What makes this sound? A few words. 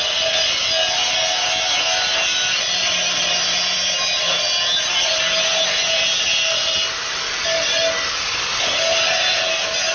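angle grinder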